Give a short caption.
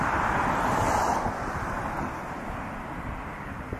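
Airbus A350-900 jet airliner on final approach with gear down.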